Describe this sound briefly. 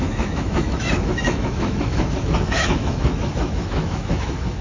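Case steam traction engine working under load as it pulls a gang of plows, its exhaust chuffing in a fast, even beat.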